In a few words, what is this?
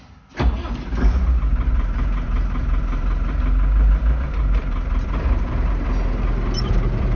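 tractor engine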